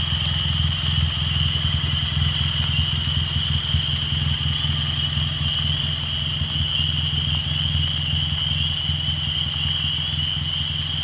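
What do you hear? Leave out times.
A steady low, engine-like hum, with a thin, steady high-pitched drone above it.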